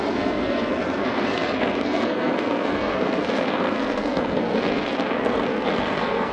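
Taperwing Waco biplane with its radial piston engine and underslung jet engine both running at high power, a loud, steady engine noise as it climbs steeply in an aerobatic manoeuvre.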